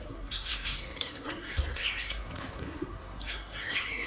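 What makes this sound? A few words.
budgerigar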